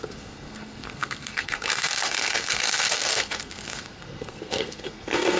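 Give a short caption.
Biting into a slice of toasted sourdough topped with sardines.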